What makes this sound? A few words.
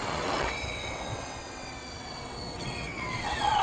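electric race car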